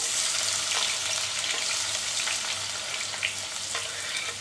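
Chopped onions dropped into hot oil in a wok, setting off a sudden loud sizzle that eases off slowly into steady frying, with scattered pops.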